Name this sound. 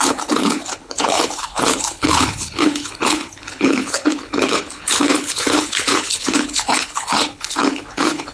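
ice chewing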